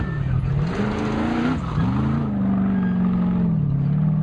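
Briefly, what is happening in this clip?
Off-road race vehicle's engine revving hard as it charges past on dirt, its pitch climbing and dropping several times in quick throttle bursts.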